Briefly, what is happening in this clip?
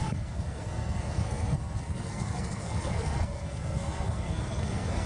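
Boat engine running steadily with a low drone, under a constant hiss of wind and water.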